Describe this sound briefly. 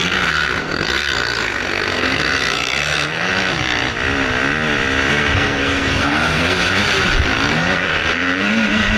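Dirt bike engine running hard, its note rising and falling repeatedly as the rider throttles on and off along a motocross track.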